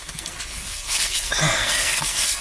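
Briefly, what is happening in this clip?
Soft, irregular taps and rubbing as a ball of kids' slime is pressed and rolled around a textured plastic tray in a car console, lifting dust and debris.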